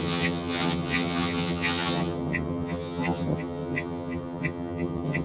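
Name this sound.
turn signal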